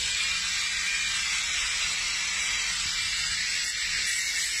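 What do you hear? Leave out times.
Handheld angle grinder running steadily with a high, even hiss, its disc held at a dog's mouth to cut through a bone lodged there.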